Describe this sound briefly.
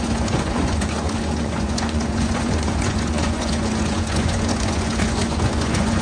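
Pole-and-line tuna fishing boat under way: its engine running with a steady hum beneath a constant hiss of rushing, spraying water, and scattered short knocks and slaps as tuna are flicked aboard onto the deck.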